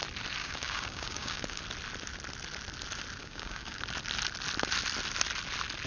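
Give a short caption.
Soft, steady crackling and crinkling, with a few sharp clicks standing out, played as an ASMR trigger.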